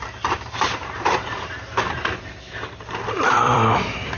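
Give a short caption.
Hot Wheels blister-card packages being flipped through by hand on a store peg rack: light plastic clicks and clacks as the cards knock against each other and the pegs, coming irregularly.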